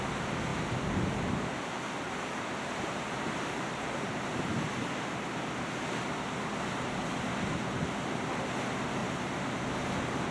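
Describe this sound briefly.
Steady rush of wind and sea on the deck of a moving ferry.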